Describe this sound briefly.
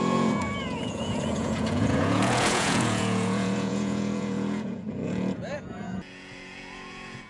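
Off-road desert race trucks (Trophy Trucks and Class 1 racers) speeding past one after another on a dirt course. Their engines rev up and fall away with each pass. There are about six passes.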